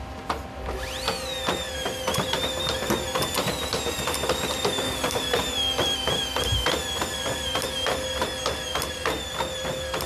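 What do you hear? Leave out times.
Boston Dynamics four-legged robot walking.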